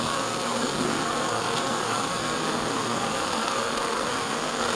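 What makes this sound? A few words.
honeybees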